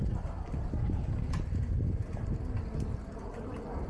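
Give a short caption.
Street ambience on a walk at night.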